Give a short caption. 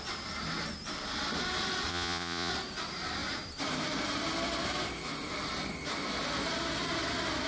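Small DC gear motors whirring as a homemade wheeled robot drives across a tiled floor under phone control.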